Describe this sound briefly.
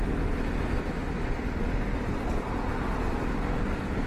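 Triumph Scrambler 400 X's single-cylinder engine running steadily at cruising speed, heard from the rider's seat, with wind and road noise rushing past the microphone.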